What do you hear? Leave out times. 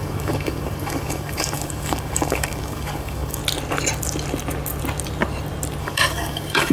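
Close-miked chewing and slurping of spicy instant noodles.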